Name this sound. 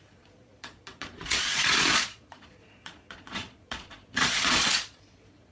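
cordless drill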